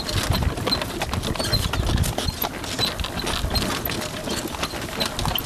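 Horse-drawn cart on a dirt track: the horse's hooves and the cart rattling and knocking in a steady run of clicks.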